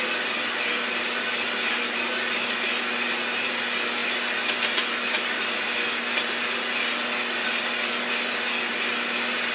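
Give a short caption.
Iroster 600 coffee roaster running steadily with a constant motor hum and fan hiss, with scattered sharp pops from the roasting beans cracking.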